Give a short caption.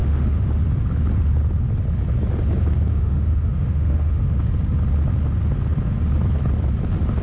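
Single-seat turbine helicopter in flight, heard from inside the cockpit: steady, heavy rotor and engine noise with a thin, constant high whine over it.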